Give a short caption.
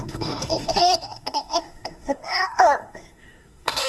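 Baby of almost 8 months laughing in about six bouts of high, bubbling giggles, each set off by a short spitting noise.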